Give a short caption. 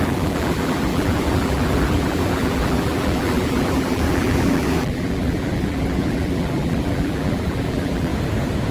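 Floodwater pouring over a dam spillway and churning down rocky rapids: a loud, steady rush of water.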